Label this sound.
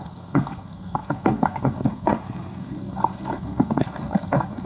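slime stirring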